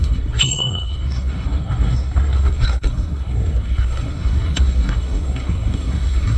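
Steady low rumble of wind on the microphone and tyres on the path while riding a bicycle. About half a second in, a bicycle bell rings once, a short clear ding that fades out.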